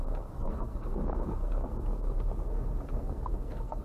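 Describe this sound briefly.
Car driving slowly, a steady low engine and road rumble heard from inside the car, with faint scattered ticks and knocks.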